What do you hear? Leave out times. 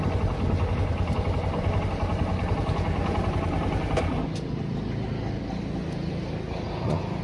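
Honda SP 125's single-cylinder engine running on the move, with wind rushing over the microphone.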